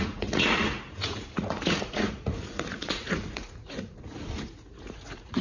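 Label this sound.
slime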